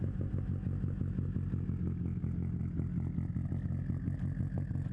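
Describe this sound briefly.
Mitsubishi Lancer Evolution's turbocharged 4G63 inline-four running through its exhaust, with a few short revs that rise and fall back to idle.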